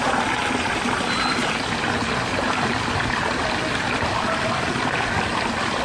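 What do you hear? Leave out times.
Steady trickle of running water, with faint voices in the background.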